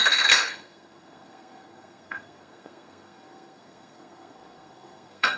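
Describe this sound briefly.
Kitchen dishes clinking and clattering.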